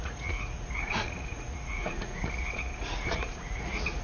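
Frogs calling, short croaking notes repeating about twice a second, with a couple of soft knocks among them.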